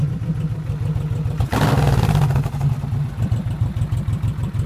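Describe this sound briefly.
Honda VTX 1800C's large V-twin engine running at a steady idle after a cold start, with an even low pulse.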